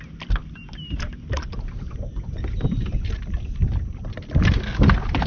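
Wind buffeting the microphone, a low rumble that grows stronger past the middle, with scattered light knocks and clicks from handling gear on the boat's deck.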